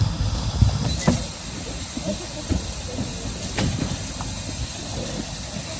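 Severn Lamb 15-inch-gauge steam locomotive standing with steam hissing steadily, broken by a few sharp knocks.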